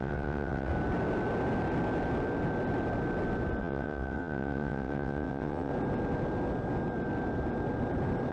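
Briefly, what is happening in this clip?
Electric motor and propeller of a flying wing whining steadily in flight, with heavy wind rush over the onboard microphone.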